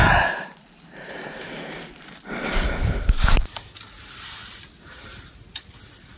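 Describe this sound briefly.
A man's long, loud sigh.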